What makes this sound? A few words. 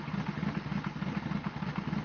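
motorcycle engine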